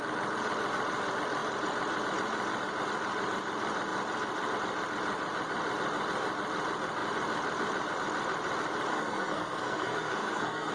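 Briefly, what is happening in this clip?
International Harvester tractor engine running steadily as the tractor drives along, picked up close to the hood and upright exhaust stack.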